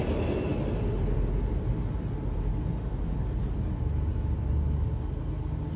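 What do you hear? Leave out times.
Stick (arc) welding on steel.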